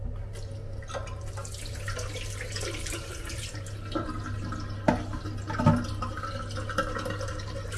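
Tap water running from a single-lever faucet into a washbasin while hands are washed under the stream. It starts about half a second in and is shut off just before the end. Two sharp clicks a little past halfway are the loudest sounds.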